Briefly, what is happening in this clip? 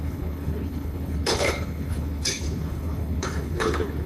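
Kitchen utensils knocking and scraping against a large aluminium cooking pot of white sauce.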